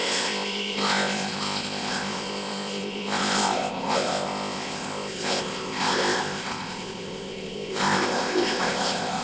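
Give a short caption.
Small forage chopper running with a steady motor hum while green corn stalks are fed into it.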